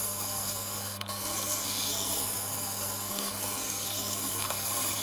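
Tormek wet grinder running, with a plane blade held in the SE-77 camber jig being ground on the water-cooled stone: a steady grinding hiss over the machine's low, even motor hum. Finger pressure is shifted across the blade to grind a camber into its edge.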